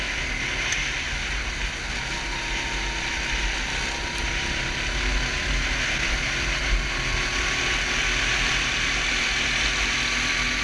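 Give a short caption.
Engine of a 250 cc four-stroke kart heard onboard while racing, its pitch dropping into corners and climbing again on the straights, with a heavy wind rumble on the microphone.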